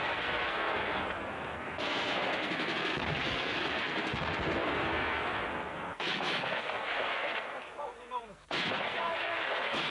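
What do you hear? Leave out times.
Long bursts of rapid automatic gunfire.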